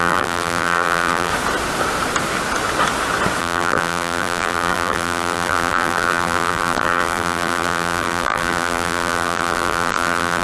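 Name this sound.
fishing gear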